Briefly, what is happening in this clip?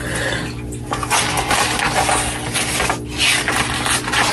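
Paper pages of a picture book being handled and turned.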